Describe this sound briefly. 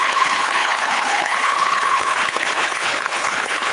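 A group applauding and cheering right after a band's performance, steady throughout.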